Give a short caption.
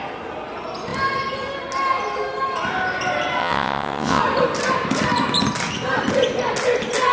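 Basketball dribbled on a hardwood gym floor.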